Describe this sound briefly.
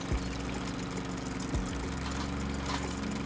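Small single-cylinder engine running steadily, as on a miniature toy engine driving a juice press.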